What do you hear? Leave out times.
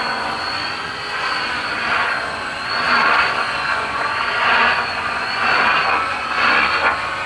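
Electric RC helicopter (Align T-Rex 550) and RC planes in flight, their motors and rotors whining steadily.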